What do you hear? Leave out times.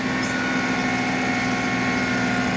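John Deere 2038R compact tractor's three-cylinder diesel engine running steadily under load while pulling a two-bottom plow through the soil.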